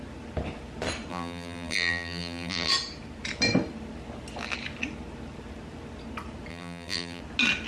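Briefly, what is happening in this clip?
Coffee drinks being poured into a drinking glass: cold-brew concentrate, milk and coffee creamer. Short pours come between clinks and knocks of bottles, caps and cartons on the counter and against the glass.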